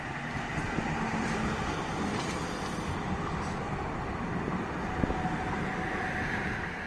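Tram passing close beneath on its tracks: steady rolling noise with a thin high whine from its electric drive that grows louder near the end, and a single sharp click about five seconds in.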